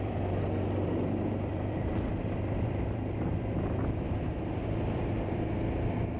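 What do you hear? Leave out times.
Motorcycle engine running steadily under way, a constant low hum with wind and road noise rushing over the microphone.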